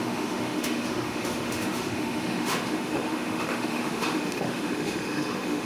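Scattered light taps and clicks of kittens pawing and scrambling about at play, over a steady low room hum.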